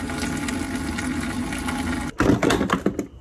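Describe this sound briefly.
Hard plastic engine-bay covers and trim being handled and pulled loose.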